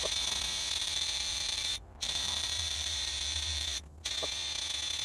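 Air hissing steadily out of a four-tire deflation manifold's release valve as all four 35-inch off-road tires are let down together, with a high whistle running through the hiss. The flow is shut off briefly twice, about two seconds apart, then resumes.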